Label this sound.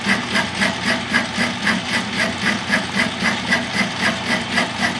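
metal lathe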